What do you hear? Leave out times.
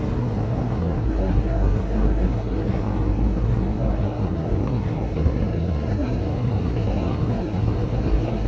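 Outdoor city ambience: a steady background rumble with indistinct voices of passers-by.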